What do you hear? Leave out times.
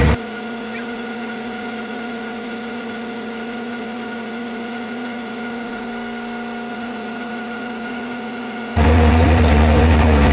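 Well-drilling rig truck's engine running steadily at idle, a loud low drone.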